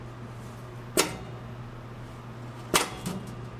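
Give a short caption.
Donut dough-shaping press, its steel plunger driven down into the dough and back up.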